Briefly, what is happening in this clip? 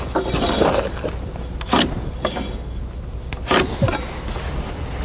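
A pencil scratching across a stack of wooden rafters as lines are drawn against a metal speed square.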